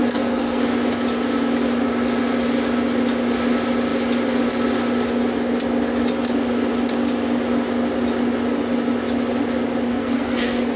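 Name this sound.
clock movement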